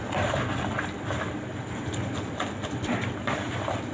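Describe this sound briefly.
Gloved hand mixing a chicken and spice mixture in a stainless steel bowl: scattered light clicks and taps of hand and food against the metal.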